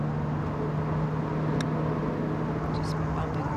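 A single crisp click, about one and a half seconds in, of a wedge striking a golf ball on a short pitch shot, over a steady low hum.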